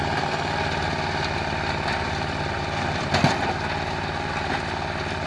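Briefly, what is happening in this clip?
Zubr 15 hp mini tractor engine running steadily under load, driving a rear-mounted rotary tiller through the soil.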